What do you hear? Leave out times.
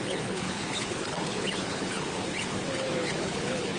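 Open-air ambience.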